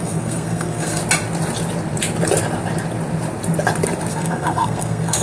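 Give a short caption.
A person eating from a plate: a few light clicks and taps against the dish over a low steady hum.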